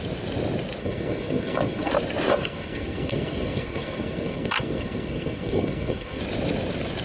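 Mountain bike rolling along a dirt and leaf-covered singletrack: steady tyre and wind noise, with a few light rattling clicks from the bike and one sharp knock almost five seconds in.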